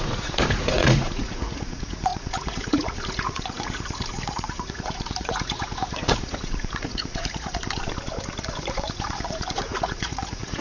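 Shallow stream water trickling and splashing around hands working a white plastic water pipe. A few knocks come in the first second or so, and a single sharp click comes about six seconds in, as the pipe is handled.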